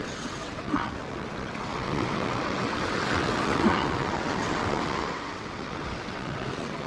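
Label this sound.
ocean waves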